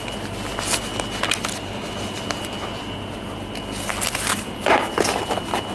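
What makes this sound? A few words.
banknote counter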